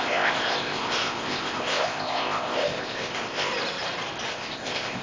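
Steady city background noise with indistinct voices and scattered light knocks and clatter.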